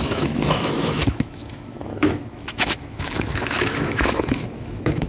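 A box cutter slitting the packing tape along a cardboard box. Then the cardboard is handled and the flaps pulled open, with several sharp crackles and snaps.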